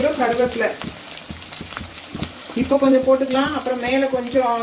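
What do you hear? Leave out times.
Chopped garlic and curry leaves frying in hot oil in an earthenware pot: a steady sizzle with many small crackling spatters.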